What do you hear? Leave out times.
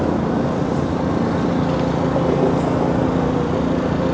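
Steady city traffic noise with a low engine hum, a faint higher tone coming and going over it.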